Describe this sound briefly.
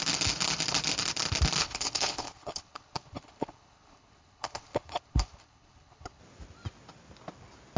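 Consumer fireworks going off at ground level: a dense run of crackling and popping with several louder bangs.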